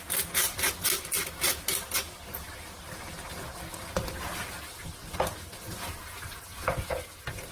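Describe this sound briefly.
A spatula stirring chicken, bell peppers and sauce in a nonstick wok.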